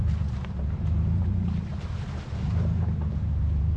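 A vintage Willys Jeep truck's engine running at low revs while it drives over rough ground, its note swelling and easing with the throttle, with a few sharp knocks and rattles over it.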